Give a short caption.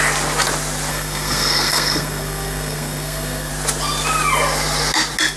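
A pet's call.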